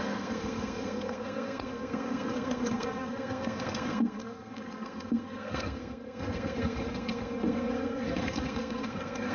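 A mass of honey bees buzzing steadily as a package of bees is shaken out into a hive box. Four sharp knocks break through, the loudest about four seconds in: the plastic package cage knocking against the wooden hive box to dislodge the bees.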